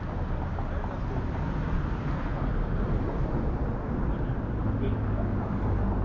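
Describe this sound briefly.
City street traffic: cars passing on the road, a steady low rumble of engines and tyres.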